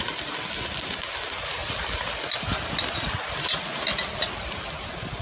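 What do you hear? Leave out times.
Raw chicken pieces sizzling on a wire mesh over an open fire.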